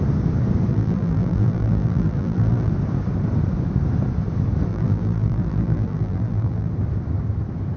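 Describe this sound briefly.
Kawasaki ER-6n's 650cc parallel-twin engine running under way on the road.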